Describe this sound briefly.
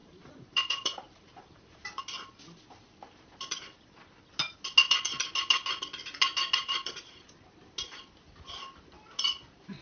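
Irregular metal clinking and clattering, some strikes leaving a short ringing tone.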